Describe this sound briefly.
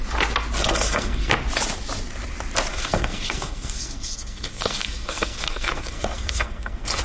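Paper pages being turned one after another in a thick ring binder, rustling and flicking irregularly.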